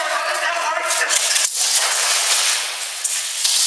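Airsoft guns firing: a rapid run of sharp pops and clicks, with a single sharp crack about one and a half seconds in. A raised voice shouts over the first second or so.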